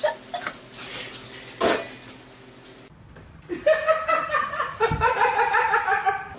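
A few light knocks and clatter, then a woman laughing in quick high-pitched bursts for nearly three seconds.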